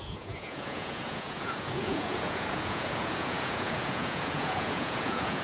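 Tall waterfall in full monsoon flow falling into its plunge pool, heard close up: a steady, even rush of water.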